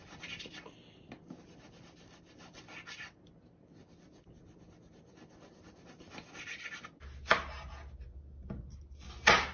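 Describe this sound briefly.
A chef's knife sawing through raw beef on a cutting board with quiet rubbing and scraping strokes.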